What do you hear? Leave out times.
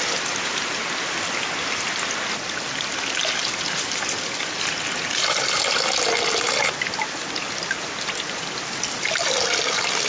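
Water poured from a clay jug over green beans in a metal basin, trickling and splashing as hands rub the beans clean.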